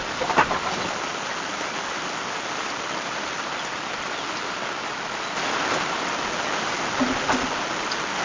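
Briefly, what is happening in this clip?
Steady rain falling.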